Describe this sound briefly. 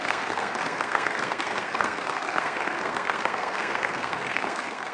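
Concert audience applauding.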